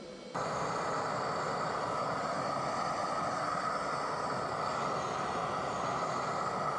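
MAP gas hand torch flame running with a steady rush, preheating a cracked cast-iron bracket. It cuts in suddenly under half a second in, after a brief, quieter hiss from the TIG brazing arc.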